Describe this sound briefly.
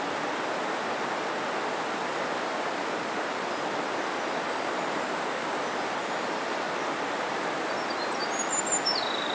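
Steady rush of a mountain stream's flowing water.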